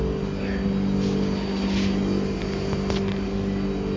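A steady low hum, like a motor or electrical appliance running, with a few faint brief rustles or clicks in the middle.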